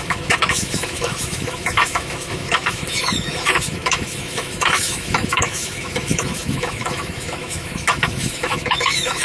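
Spatula scraping and clicking against a wok while vegetables and chicken are stir-fried, in irregular short strokes.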